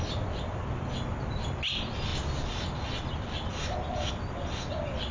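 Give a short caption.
Barn swallows chirping at the nest.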